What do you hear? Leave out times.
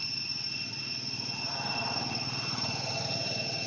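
Steady high-pitched insect chorus.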